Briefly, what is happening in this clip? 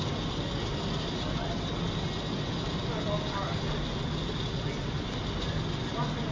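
Underground railway platform ambience.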